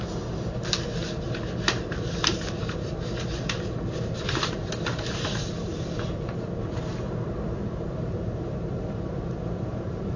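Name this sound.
paper sleeve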